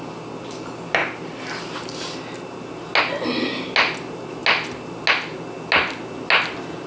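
Kitchen knife cutting through a block of tofu and knocking on a bamboo cutting board. One sharp knock comes about half a second in, then six more at a steady pace, about one every two-thirds of a second.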